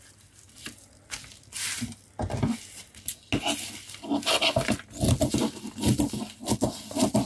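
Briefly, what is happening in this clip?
A large paper envelope and plastic bubble wrap being handled, smoothed and crinkled on a cutting mat, in irregular rustles and crackles.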